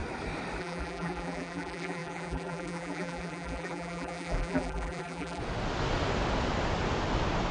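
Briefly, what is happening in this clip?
Steady rush of running water from a mountain stream.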